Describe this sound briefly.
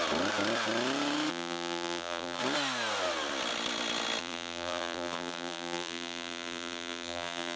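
Two-stroke gas chainsaw being pull-started: several short sputters.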